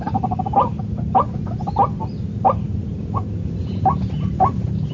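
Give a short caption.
White-breasted waterhen call played back as a lure.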